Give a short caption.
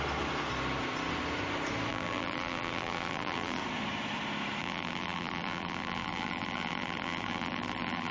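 Woodland Mills HM130 bandsaw mill running, its gas engine humming steadily under load as the band blade cuts a narrow beech board.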